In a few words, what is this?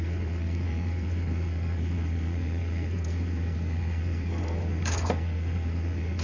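vehicle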